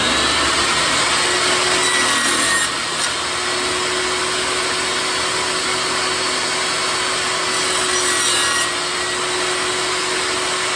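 Table saw switched on and spinning up, then running steadily; it grows louder twice, about a quarter of the way in and again about three-quarters in, as the blade cuts short lengths off a wooden strip.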